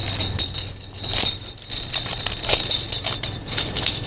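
Irregular crackling and scraping clicks close to the microphone, a few sharper snaps among them, over a low steady hum.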